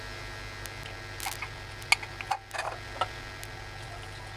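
Steady low electrical hum throughout. A few light clicks and knocks of a steel plate against a plastic mixing bowl about one and a half to three seconds in, as sliced onion is tipped into the bowl.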